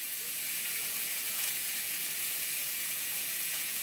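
Steak fat frying in olive oil in a pan, a steady sizzle.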